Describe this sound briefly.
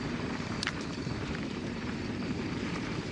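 Mountain bike riding fast down a dirt singletrack: a steady rumble of wind buffeting the on-bike microphone mixed with the tyres rolling over dirt and pine needles.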